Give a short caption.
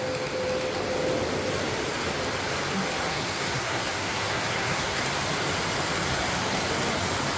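O-gauge three-rail model trains rolling steadily along the track.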